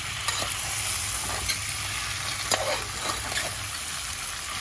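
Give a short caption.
Curried chicken feet sizzling steadily as they fry in a pot, stirred with a metal slotted spoon that scrapes and clinks against the pot several times.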